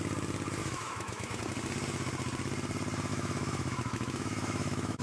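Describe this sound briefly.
25-horsepower V-twin engine with short stacks and homemade glass-pack mufflers running steadily on a log splitter, turning its hydraulic pump. The note breaks off sharply and shifts slightly a few times.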